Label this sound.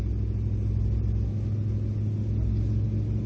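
boat engine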